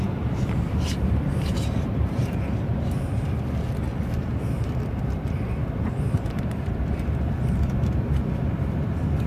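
Steady low rumble of a car on the move, heard from inside the cabin: engine and tyre noise on the road.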